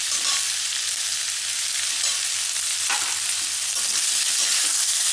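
Vegetables sizzling in hot oil in a steel kadai, with a few scrapes and clinks of a steel spatula stirring them. The sizzle grows louder a little past three and a half seconds in.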